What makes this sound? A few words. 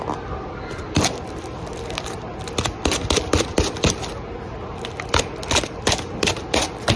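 slime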